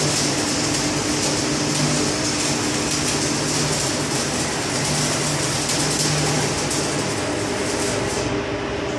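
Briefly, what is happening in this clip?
Manual electric arc welding crackling and sizzling steadily from the booths, over a steady low hum.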